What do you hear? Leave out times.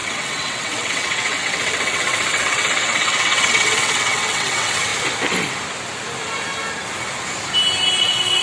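Vehicle horns sounding in short blasts, four or so.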